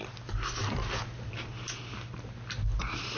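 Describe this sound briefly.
A man wolfing down ice cream, with a string of loud, breathy huffs and exhalations and mouth noises between mouthfuls.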